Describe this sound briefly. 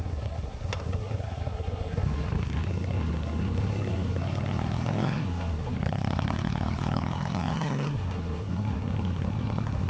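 Harley-Davidson Breakout's V-twin engine under way, pulling hard through the gears.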